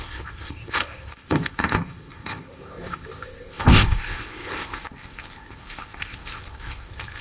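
Bags and dive gear being handled on a vehicle floor and seat: rustling and short knocks, a few quick knocks a little over a second in, and one loud thump a little before four seconds in, over a low steady hum.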